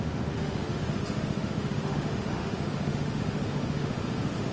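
Steady low rumble of a motor vehicle's engine running, with a faint even hum over it.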